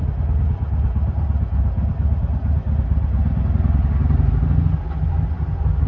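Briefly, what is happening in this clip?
Harley-Davidson Sportster V-twin engine running under way in traffic, a steady low rumble whose pitch rises and falls several times as the throttle opens and closes.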